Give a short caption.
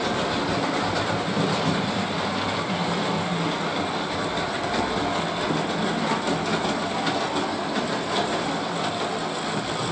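Hornby Dublo three-rail tinplate model trains running: a steady whirr of the locomotive motors with a dense rattle and clatter of wheels over the loose-laid track.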